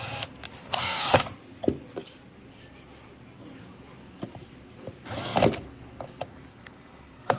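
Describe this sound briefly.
DongCheng cordless drill-driver driving screws into a metal drawer lock plate in several short bursts, its motor whine rising and falling in pitch as each screw runs in. Small clicks and knocks come between the bursts.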